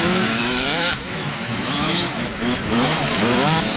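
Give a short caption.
Several small youth dirt bike engines revving as the bikes ride past one after another, their pitch rising and falling over and over as the riders work the throttles.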